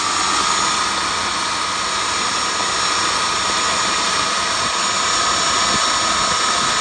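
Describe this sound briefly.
Kingtech K45TP turbine-turboprop engine running steadily on a model aircraft, a high turbine whine over propeller and exhaust noise.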